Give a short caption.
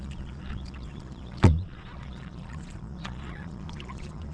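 Kayak paddling on calm water: soft paddle strokes and water lapping at the hull, over a steady low hum.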